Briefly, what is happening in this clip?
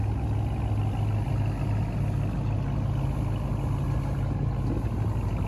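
Ram TRX's supercharged 6.2-litre Hemi V8 running loud and deep through its cut, louder exhaust.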